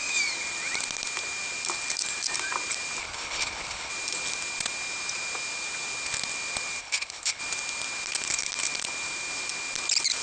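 Scattered sharp clicks and snips of small-parts work: flush cutters clipping off a salvaged heatsink's push pins, and small machine screws and nuts being handled. The clicks come loudest in two quick clusters near the end.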